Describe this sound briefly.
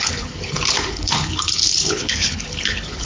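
An old toothbrush scrubbing a dishwasher's plastic filter and metal mesh plate under a running tap, water splashing into the sink.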